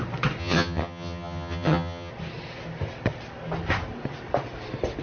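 Handling noise from a handheld camera being moved about: scattered knocks and clicks, with two louder knocks about a half and one and a half seconds in.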